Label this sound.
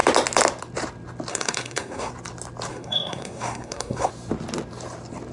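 slime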